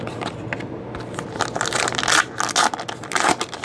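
A trading card pack wrapper being torn open and crinkled. After a quiet start, a run of loud crackly rustles fills the second half.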